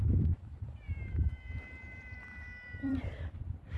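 A ginger-and-white cat gives one long, thin, high meow held at a steady pitch for about two seconds. A low thump comes right at the start.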